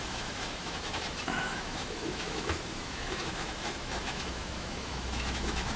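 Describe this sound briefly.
Caran d'Ache pastel pencil scratching and rubbing faintly on paper.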